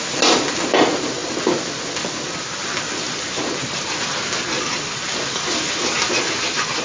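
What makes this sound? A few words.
wok stir-frying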